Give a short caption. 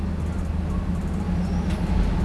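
A steady low mechanical hum with a faint hiss, holding even throughout, with no distinct sound from the glue being dabbed.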